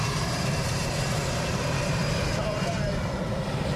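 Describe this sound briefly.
Light aircraft engines running on the ramp, a steady drone with a high whine that slowly rises in pitch. After a cut, the same engines are heard from inside the cabin, louder and steadier.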